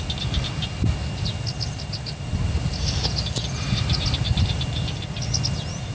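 Outdoor wetland ambience: many short, high chirping calls in quick series from small wetland animals, over a low rumble, with one soft knock about half a second in.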